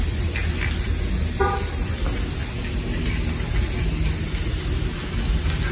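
Aerosol spray paint can spraying paint onto the painting in a steady hiss.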